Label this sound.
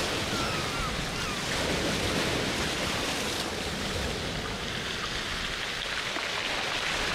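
water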